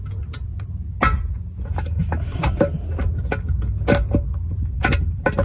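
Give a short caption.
Irregular sharp metallic clicks and knocks as a DCT470 transmission's aluminium oil pump is rocked and tugged by hand against the case, still stuck in place.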